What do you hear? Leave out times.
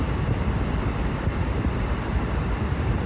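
Steady road and tyre noise heard inside a car's cabin at highway speed, an even rushing sound that does not change.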